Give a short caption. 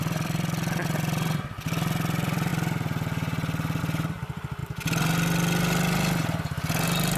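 A Coolster 125cc ATV's small four-stroke single-cylinder engine running as it is ridden.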